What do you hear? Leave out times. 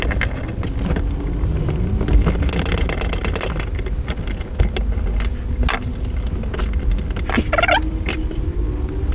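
Metal hand tool working the conrod cap bolts inside the crankcase of a small single-cylinder engine: runs of rapid metallic clicks, with a few single sharp knocks of tool on aluminium casing.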